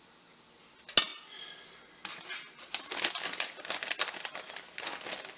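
A single sharp click about a second in, then, from about two seconds in, dense crinkling of a plastic bag of shredded cheddar cheese being handled.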